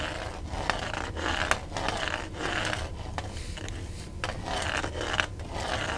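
White cane's plastic tip sweeping back and forth across a bare cement floor in constant contact, a continuous gritty scrape that swells with each sweep, with a few sharp ticks.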